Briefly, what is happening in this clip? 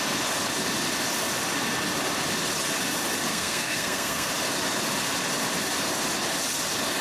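Eurocopter EC135 twin-turbine helicopter running on the ground with its main rotor and Fenestron tail rotor turning: a steady turbine whine over rotor noise, unchanging throughout.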